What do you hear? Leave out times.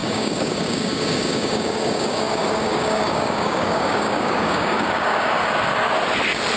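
Bluebird tricopter in flight heard from its onboard camera: motor and propeller noise with wind rushing over the camera.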